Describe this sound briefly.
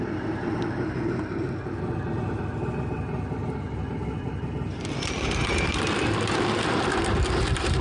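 Electric Power Wheels ride-on Mustang with an upgraded motor and gearbox driving on asphalt.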